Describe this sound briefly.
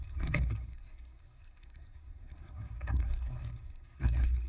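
Single scull under way on calm water.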